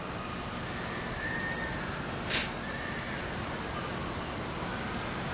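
Steady open-air hush of a large mosque courtyard during a silent pause in congregational prayer, with a few faint high chirps and one short sharp noise about two and a half seconds in. At the very end a man's voice begins to chant.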